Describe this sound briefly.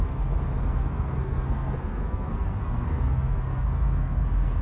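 Road traffic on a concrete bridge close by: a steady low rumble of cars and heavier vehicles passing.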